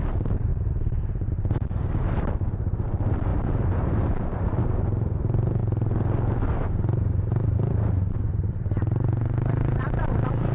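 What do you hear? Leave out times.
Small single-cylinder motorcycle running at speed, its engine and the wind rush over the camera's microphone loud and steady.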